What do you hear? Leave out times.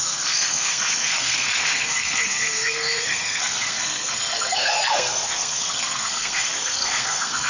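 Birds and insects together: a steady high insect drone with an even pulsing chirp runs under scattered bird chirps, whistles and short trills.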